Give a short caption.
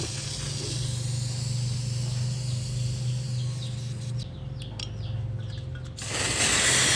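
Butane hissing as a refill can is pressed into the fill valve of an S.T. Dupont Ligne 2 gold-plated lighter, in two spells with a short pause between. Gas also escapes from the lighter's flame-adjustment valve during filling, which the repairer takes as a sign of a faulty O-ring.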